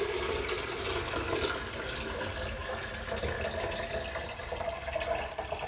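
Fresh water running into the De'Longhi Dedica's water tank to refill it for the rinse cycle after descaling. The steady splashing rises slowly in pitch as the tank fills.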